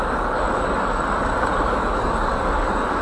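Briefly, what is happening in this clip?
Steady drive noise inside a Jeep Wrangler's cabin as it rolls slowly over a snow-covered road: engine hum and tyre noise.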